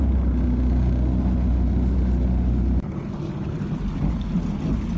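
Sea-Doo Spark personal watercraft running, its three-cylinder Rotax engine giving a steady low note while the jet pump pushes water out the stern. The sound steps down a little about three seconds in.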